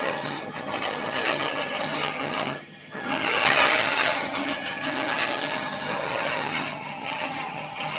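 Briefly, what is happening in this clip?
Electric motor and gearbox of a Traxxas TRX-4 Mercedes G500 RC scale crawler whining, the pitch wavering up and down with the throttle.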